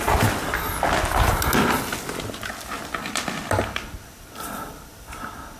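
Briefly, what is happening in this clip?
Footsteps crunching on rubble in a tunnel: a run of irregular steps and scrapes.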